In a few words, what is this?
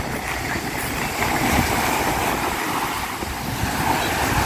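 sea waves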